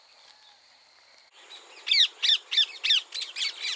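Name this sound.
parakeet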